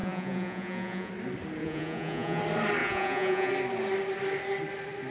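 Endurance race cars passing on the circuit at speed, their engines dropping in pitch as they go by.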